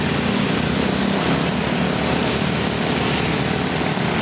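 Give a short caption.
A TV colour-bars test-pattern tone.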